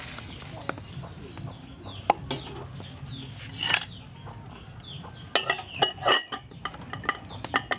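Ceramic bowl and plate clinking against a metal pot as they are set inside it: scattered sharp clinks, bunched together in the second half. Birds chirp in the background.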